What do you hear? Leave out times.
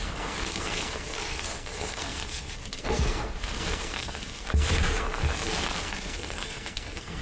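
Gloved hands squeezing and crumbling powdery gym chalk: a steady crunching and crackling of chalk breaking apart and powder shifting.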